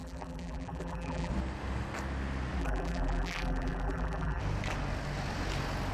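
Street traffic: a car's engine rumble that grows louder about one and a half seconds in, with a few short sharp clicks over it.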